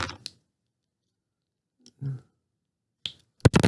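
A small plastic Happy Meal Barbie body being pried apart with a thin metal blade. There are scraping clicks at the start, then a few sharp clicks near the end as the plastic halves come apart.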